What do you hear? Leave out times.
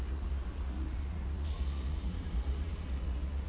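Street traffic noise at a city intersection: passing cars over a steady, heavy low rumble.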